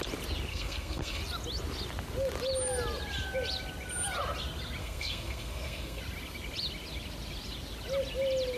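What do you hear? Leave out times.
Small birds chirping faintly, with a few short low calls that come in twos and threes, and scattered sharp clicks.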